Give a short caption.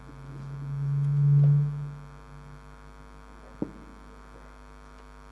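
Stage sound system giving off a steady low mains hum and buzz while its level is being turned down.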